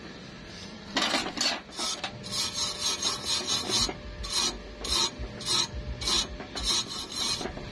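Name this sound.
wire brush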